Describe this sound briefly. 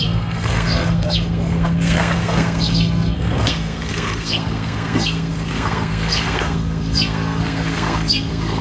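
A steady low motor hum.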